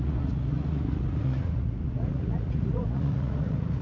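Steady low hum of road traffic, car engines running on the street alongside.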